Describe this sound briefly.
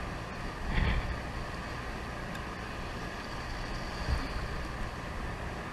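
Sportfishing boat's engine running with a steady low rumble, water washing along the hull and wind on the microphone.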